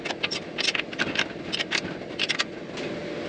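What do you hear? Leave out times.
Ratchet wrench clicking in quick runs of strokes as the bearing assembly bolts on a B&G pump are tightened in turn, with metal tool rattle against the bolts. A faint steady hum runs underneath.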